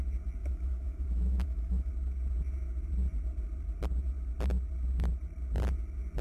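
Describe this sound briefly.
Wind buffeting the microphone of a camera mounted on a moving racing bicycle: a steady low rumble, with irregular sharp clicks and knocks from the bike and its mount jolting over the road.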